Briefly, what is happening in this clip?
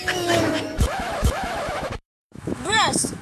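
Non-verbal vocal sounds and laughter from people.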